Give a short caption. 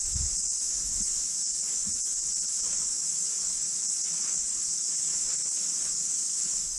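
Cicadas singing in chorus: a steady, high-pitched drone.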